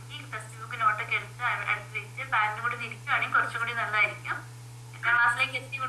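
A woman speaking over a video-call connection, in several phrases with a short pause near the end, over a steady low hum.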